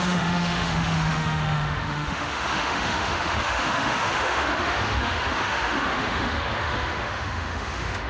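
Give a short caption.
City street traffic.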